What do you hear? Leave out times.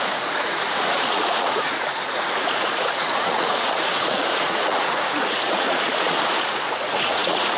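Small sea waves lapping and breaking on a shallow sandy shore.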